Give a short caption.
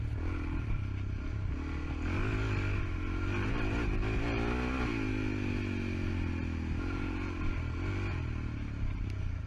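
Suzuki DR-Z400E single-cylinder four-stroke dirt bike engine under way, its pitch rising and falling again and again as the throttle is worked, with clatter and a few sharp knocks as the bike rides over rough ground.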